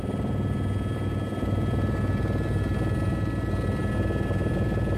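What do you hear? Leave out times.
Helicopter cabin noise in flight: a low, rapid beating from the rotor with steady high-pitched whining tones from the engine over it, heard from inside the cabin.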